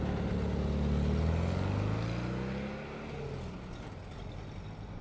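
A car's engine and exhaust pulling away: a steady low note for about two seconds, then revs climbing as it accelerates, fading as the car moves off.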